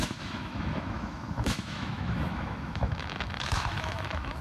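Aerial firework shells bursting: three sharp bangs at a few seconds' spacing, the loudest near the end, with a few smaller cracks just before it, over a steady background rumble.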